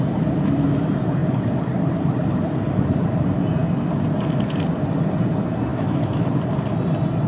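Steady low engine rumble like a truck running, with a faint steady tone over it. A few faint clicks come about four and a half seconds in and again near the end.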